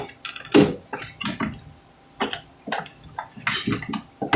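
Plastic snap-fit clips of a laptop's keyboard deck clicking and a plastic pry tool scraping along the case seam as the case is pried apart, with one louder click about half a second in.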